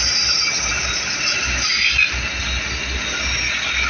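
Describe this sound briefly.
Pillar drill press running and drilling metal sewing-machine plates held in a steel jig, a steady mechanical whirr with a low hum. A few sharp metal clinks come from the jig and workpiece being handled.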